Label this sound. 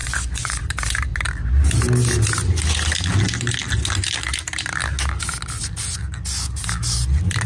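spray can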